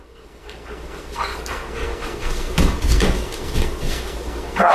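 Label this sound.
dog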